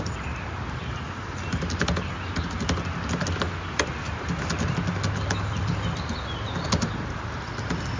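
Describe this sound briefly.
Fingers tapping and handling a phone close to its microphone: light, irregular clicks over a low steady rumble, with faint bird chirps.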